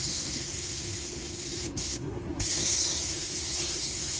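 Paint spray gun hissing steadily as it lays down clearcoat, with two brief breaks about two seconds in where the trigger is let off.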